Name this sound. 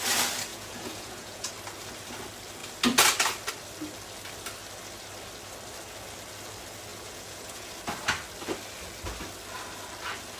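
frying pan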